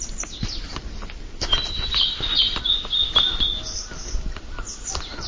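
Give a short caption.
Forest birds singing.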